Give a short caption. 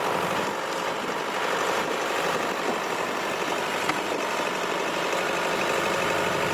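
Diesel engine of a rice combine harvester running steadily.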